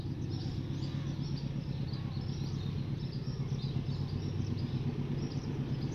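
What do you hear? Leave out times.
GE CC206 diesel-electric locomotive's engine running at low power as the freight train approaches slowly, a steady low tone growing gradually louder. Birds chirp throughout.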